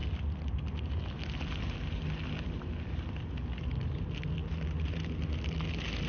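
Dry dog kibble poured from a plastic bag, pattering and rattling onto pavement with the bag crinkling, and dogs crunching the food, in many small crackling clicks.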